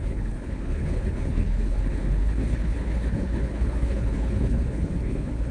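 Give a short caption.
Car driving at a steady speed: an even low rumble of engine and tyres on the road.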